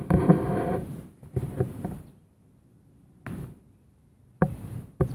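Several short, sharp knocks or taps, about five, spaced irregularly with stretches of dead silence between them.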